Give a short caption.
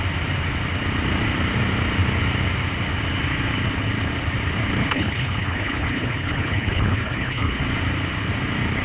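Off-road motorcycle engine running steadily while the bike rides along a rough gravel dirt track, with wind rushing over the camera's microphone.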